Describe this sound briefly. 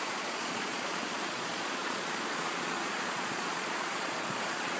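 A steady, even hiss that stays at the same level throughout, with nothing else standing out.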